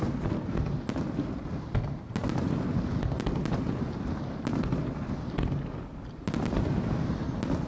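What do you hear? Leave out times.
Aerial firework shells by the Marugo company launching and bursting in quick succession.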